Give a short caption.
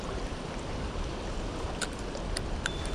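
Fast-flowing river water rushing steadily, with wind buffeting the microphone.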